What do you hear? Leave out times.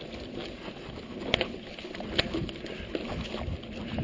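Mountain bike riding over a rocky gravel track: a continuous low rumble and crunch of tyres on loose stones with rattling from the bike, broken by a few sharp knocks as the wheels strike rocks.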